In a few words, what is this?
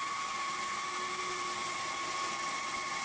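bandsaw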